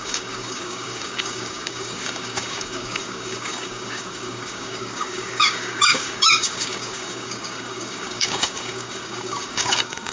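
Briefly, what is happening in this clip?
Three-week-old Saint Bernard puppies giving short high-pitched cries.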